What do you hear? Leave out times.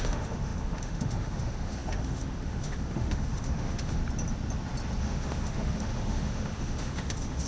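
Vehicle driving slowly up a gravel road, heard from inside the cab: a steady low rumble of engine and tyres, with gravel crunching and popping under the tyres and small rattles in the cabin.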